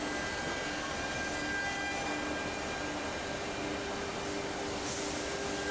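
CNC router changing tools automatically: a steady machine whir with faint steady tones, and a brief hiss a little over four and a half seconds in.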